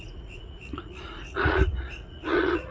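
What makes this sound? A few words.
breathing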